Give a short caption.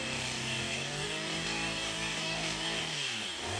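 Gas chainsaw running at full throttle, cutting through the timbers of a wooden boardwalk.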